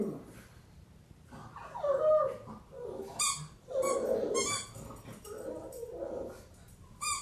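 A pug howling and whining in drawn-out, wavering calls, with a squeaky toy squeaking sharply a few times between them.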